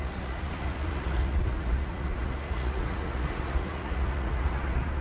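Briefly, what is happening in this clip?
Boeing 747-400F's four jet engines running as it comes in to land: a steady rumbling roar with a faint whine over it. The noise dips.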